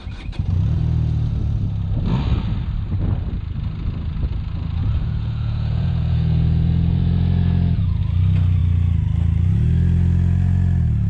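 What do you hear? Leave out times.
Benelli motorcycle engine running while riding, its pitch dipping and recovering a couple of times.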